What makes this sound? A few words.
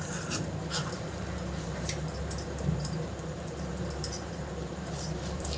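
spoon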